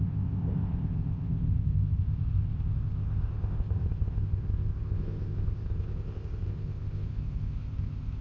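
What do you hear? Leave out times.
Low wind rumble on the microphone of a camera mounted on a moving bicycle, with road noise.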